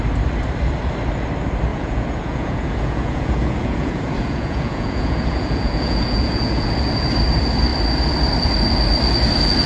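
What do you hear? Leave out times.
Steam-hauled passenger train, Pt47 2-8-2 locomotive leading, arriving and braking to a stop.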